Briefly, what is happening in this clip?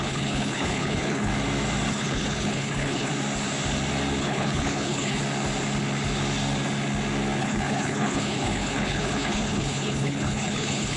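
AgustaWestland AW109 twin-turbine helicopter running on the ground with its rotor turning. It makes a steady, loud turbine whine over a low rotor drone.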